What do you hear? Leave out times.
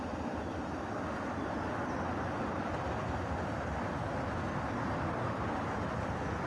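MSR Pocket Rocket canister stove burner running at a steady hiss, heating a pot of water toward the boil.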